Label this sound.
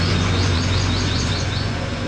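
bird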